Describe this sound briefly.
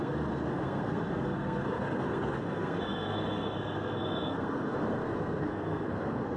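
Steady noise of busy road traffic, cars and motorcycles.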